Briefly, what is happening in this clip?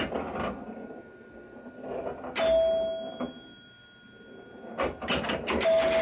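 Pinball chime box of a 1973 Williams Travel Time, fitted with Gottlieb chime bars, ringing during play: a few single chime notes that ring out and fade.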